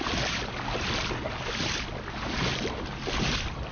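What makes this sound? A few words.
wading footsteps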